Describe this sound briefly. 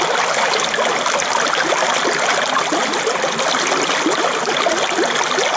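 Shallow rocky stream running over and between boulders close to the microphone: a steady rush of water with many small splashes and trickles.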